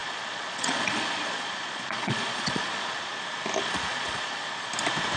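Computer keyboard and mouse being clicked: scattered sharp clicks, the loudest a close pair a little after one and a half seconds in, over a steady hiss.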